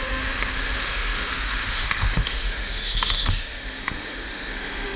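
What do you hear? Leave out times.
Electric go-kart motor whining, its pitch rising again and again as the kart accelerates out of each corner, over a steady low rumble. A few sharp knocks come through along the way.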